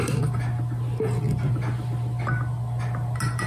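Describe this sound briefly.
A metal teaspoon clinking lightly against a porcelain teacup while stirring tea: a handful of separate, irregular clicks over a low steady hum.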